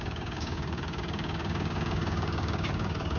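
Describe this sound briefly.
Tractor engine idling steadily.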